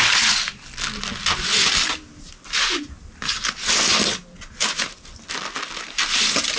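Dry, crisp lavash flatbread sheets crackling and rustling in a series of short, irregular bursts as they are handled and sprinkled with water to soften them.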